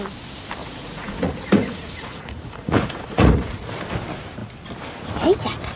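A sharp click, then a little over a second and a half later a heavier, deeper thump, over a quiet background.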